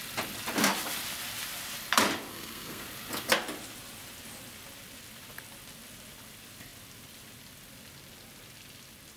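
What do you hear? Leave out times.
Chicken and potatoes frying in a creamy sauce in a frying pan, with a faint steady sizzle that slowly fades. A utensil stirs and scrapes against the pan in short bursts.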